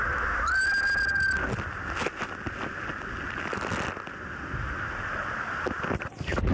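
Rushing water as a rider slides down an enclosed water-slide tube, with a brief high held tone about a second in. Near the end the water grows louder and lower as the rider is carried out toward the splash pool.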